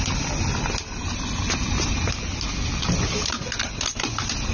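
Plastic water bottle being handled and squeezed, giving irregular sharp crackles and clicks that bunch together about three and a half seconds in, over a steady low rush.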